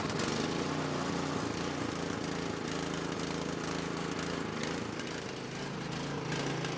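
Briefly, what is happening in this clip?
Ariens Snowtech snowblower's LCT engine running steadily with the choke applied, the only way it will run.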